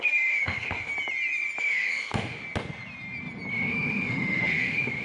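Fireworks: a steady shrill whistling from ascending whistling rockets, its pitch swooping over and over. Several pops come in the first two seconds, then two sharp cracks about two and a half seconds in, followed by a low rumble.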